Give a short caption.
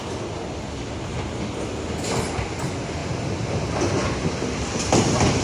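Kintetsu 8400 series electric train arriving and passing close by, growing steadily louder as it nears.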